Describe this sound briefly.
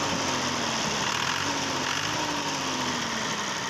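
Fiat 480 tractor's three-cylinder diesel engine running at idle.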